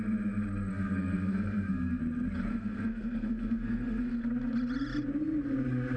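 DJI F550 hexacopter's motors and propellers humming steadily, close up, the pitch wavering slightly up and down as the motors change speed.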